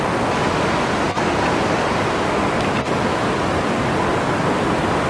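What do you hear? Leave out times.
Steady rushing of waterfalls pouring down the valley walls, with some wind on the microphone.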